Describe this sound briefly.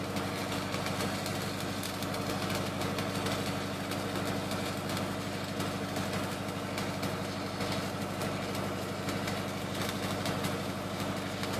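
Flux-cored arc welding on a steel pipe repair sleeve: the arc crackles and hisses steadily over the even drone of an engine running.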